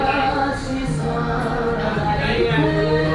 永康公園, Taoyuan City - learning to sing Japanese songs
A group of old people are learning to sing Japanese songs, in the Park, birds sound